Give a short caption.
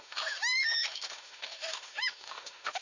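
Galvanised steel cattle crush rattling and clanking in irregular bursts as weanling calves shift inside it while being held for dosing, with short high squeaks in between.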